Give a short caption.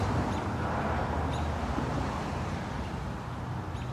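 Outdoor ambience: a steady low rumble and hiss, with faint, brief bird chirps several times.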